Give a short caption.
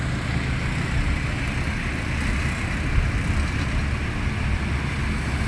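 Steady hum of road traffic: car engines and tyres on a city street, with no single vehicle standing out.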